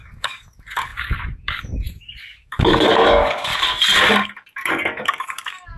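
Empty plastic bottles crinkling and knocking against a steel basin as they are handled, with scattered clicks and taps and a louder burst of crinkling in the middle.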